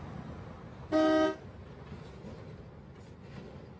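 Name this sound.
car horn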